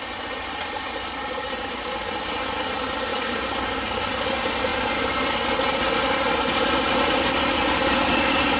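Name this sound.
diesel locomotive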